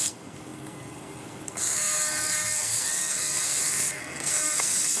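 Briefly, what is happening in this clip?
Small electric servo motors whining as they drive the gear rings of a scale F-35B model's three-bearing swivel nozzle and rotate it. The motors run in three stretches.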